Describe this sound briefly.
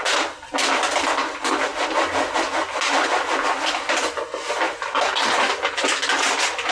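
Shredded mozzarella cheese being shaken out of its plastic bag onto cooked elbow macaroni in a baking pan. The bag crinkles and the shreds land in a dense, continuous run of soft crackles and rustles.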